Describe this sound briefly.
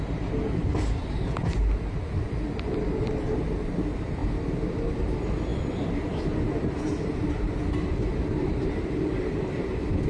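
Passenger train rolling slowly out of a station yard, heard from beside a coach: a steady rumble of wheels on rails with sharp clanks as the wheels cross points.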